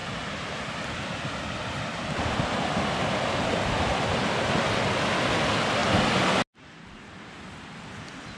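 Rushing mountain stream, a steady roar of water that grows louder, cutting off abruptly about six and a half seconds in to a much fainter steady hiss.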